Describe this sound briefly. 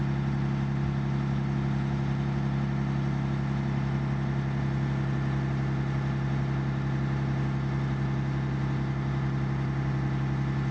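The Mercedes-Benz six-cylinder turbo diesel of a John Deere 400D articulated haul truck running at a steady idle, its pitch and loudness unchanging.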